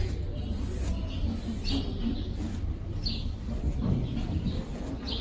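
Stiff blue flicker grooming brush swishing over a horse's coat in short strokes, about one every one to two seconds, flicking out loose shedding hair and dirt, over a low steady rumble.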